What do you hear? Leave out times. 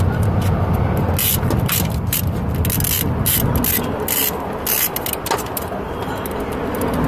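Ratchet and socket on an extension working the nuts on the exhaust-manifold studs of a car engine.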